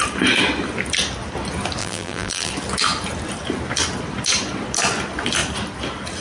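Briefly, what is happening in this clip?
Close-miked eating sounds.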